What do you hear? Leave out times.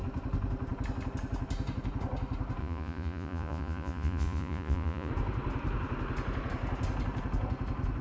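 Yamaha dual-sport motorcycle engine running steadily at idle as the bike creeps along at walking pace, with a rapid even pulse.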